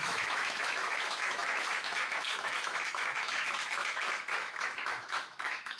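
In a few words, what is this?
applause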